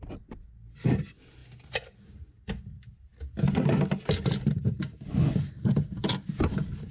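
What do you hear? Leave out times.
Plastic waste fittings and a bottle trap being handled and pushed together under a basin: a busy run of clicks, knocks and scraping of hard plastic parts.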